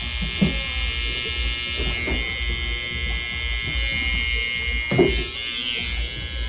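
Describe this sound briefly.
StyleCraft Rebel cordless hair clipper running with a steady high buzz as it cuts along the nape hairline.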